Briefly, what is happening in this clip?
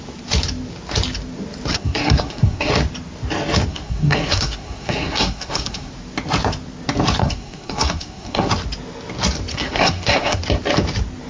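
Glitter slime being pressed by fingers and poked with a pointed tool, giving an irregular run of sharp sticky clicks and pops.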